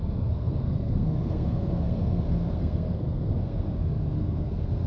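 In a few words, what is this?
road noise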